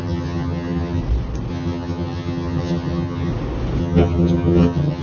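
Car driving on a snow-covered road, heard from inside the cabin: a steady low rumble of engine and tyre noise.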